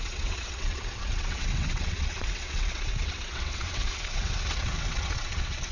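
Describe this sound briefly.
Tractor engine running steadily with a low rumble, the tractor that hauls the water tanker for watering the mango trees.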